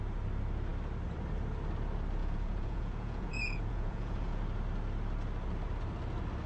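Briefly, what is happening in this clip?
Semi truck's diesel engine running steadily, a low rumble heard from inside the cab, with a few faint clicks.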